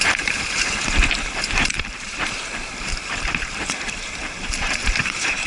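Fast river water rushing and splashing right at a water-level camera, with several sharp splashes and water and wind buffeting the microphone.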